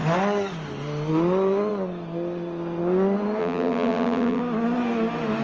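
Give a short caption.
Lada rally car engines revving hard on a loose dirt track.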